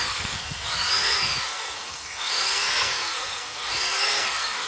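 Corded electric drill revving up and winding down about every second and a half as it bores hole after hole through a thin plastic jug, its whine rising and falling in pitch with each hole.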